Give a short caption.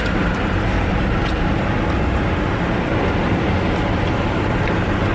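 2013 GMC Sierra 1500 pickup driving at low speed, its engine and tyre noise heard steadily from inside the cab.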